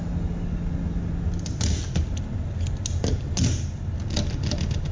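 Die-cast Hot Wheels cars being set into the lanes of an orange plastic starting gate: a run of light clicks and taps of metal and plastic on plastic, beginning about two seconds in.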